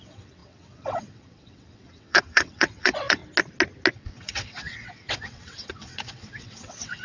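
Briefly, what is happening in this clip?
Grey francolin calling.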